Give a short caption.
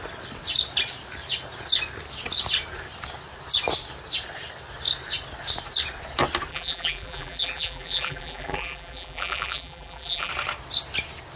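Small birds chirping: short, high calls repeated over and over, with a few faint knocks among them.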